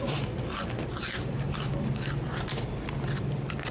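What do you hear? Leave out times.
Someone biting and chewing crunchy Meoktaekkang snack sticks.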